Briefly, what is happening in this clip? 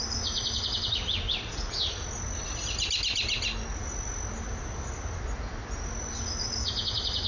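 Nature ambience of birdsong over a steady high insect trill.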